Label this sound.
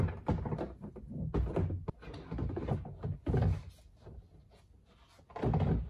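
car door panel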